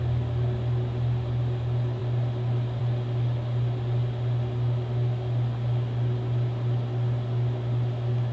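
A steady low hum with a fainter higher tone above it, swelling slightly a couple of times a second, from running shop equipment or mains-powered gear.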